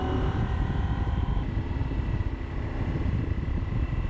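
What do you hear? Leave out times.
KTM 790 Adventure's parallel-twin engine running under way, its pitch rising and falling with the throttle and jumping at gear changes, over a heavy low rumble of wind on the microphone.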